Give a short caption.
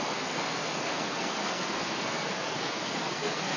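Spring-fed mountain waterfall tumbling over mossy rocks: a steady, even rush of white water.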